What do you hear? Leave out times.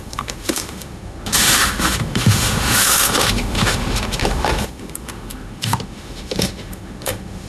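Hands pressing, kneading and stretching slime, giving many small irregular crackling pops and squishes.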